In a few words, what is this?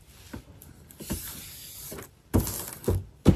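plastic wrap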